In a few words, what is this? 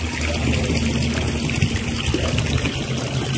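running water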